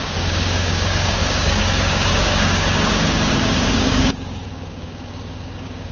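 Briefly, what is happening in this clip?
SUV's engine running with tyre noise as it drives slowly past on a dirt track.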